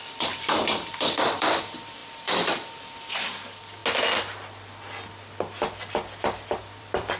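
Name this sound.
cleaver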